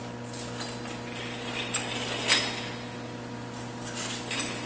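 Steady electrical hum with a few light clicks and clatters, the sharpest about two seconds in.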